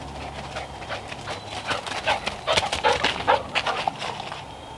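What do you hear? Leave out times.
Dogs running through dry fallen leaves.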